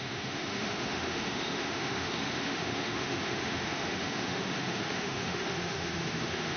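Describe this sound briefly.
1931 Gleaner pull-type combine at work, its Ford Model A engine running steadily under load with the threshing machinery turning, and the towing tractor's engine running alongside.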